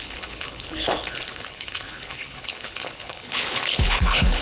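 Egg-coated beef meatballs deep-frying in hot coconut oil, sizzling and crackling with scattered pops. The frying grows louder near the end.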